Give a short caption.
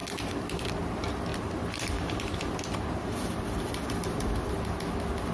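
A small plastic stick sachet crinkling as it is torn open and its powder shaken into a glass cup, heard as scattered light crackles and ticks over a steady low hum.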